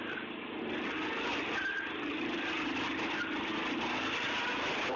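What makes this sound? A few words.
lawn mower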